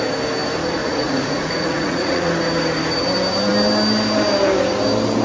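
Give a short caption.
Upright vacuum cleaner running over carpet.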